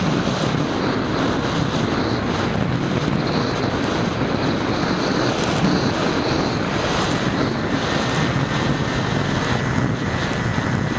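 Steady wind rushing over the microphone of a keychain 808 camera mounted on an EasyStar 2 RC plane in flight, a rough, low-heavy rush that holds level throughout, with a faint thin high whine underneath.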